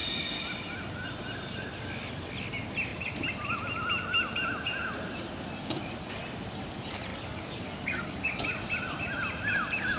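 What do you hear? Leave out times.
Horn of an approaching WAP-7 electric locomotive.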